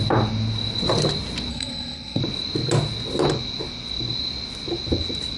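Steel screw bar clamps being fitted and tightened onto wooden grip panels: a few sharp metal clicks and knocks as the sliding jaws and handles are worked, over a steady high-pitched tone.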